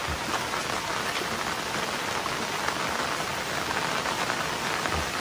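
Steady rain falling on a river and its sandy beach, an even hiss.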